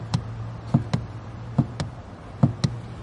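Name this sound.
car pedal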